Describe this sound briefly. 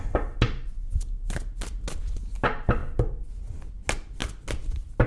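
A deck of tarot cards being shuffled by hand: quick, irregular slaps and flicks of the cards against one another.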